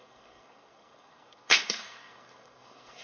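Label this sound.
air rifle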